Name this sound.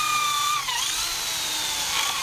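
electric drill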